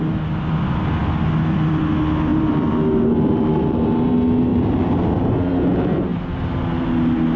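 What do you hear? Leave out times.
Aprilia RS660's parallel-twin engine heard from on board while riding.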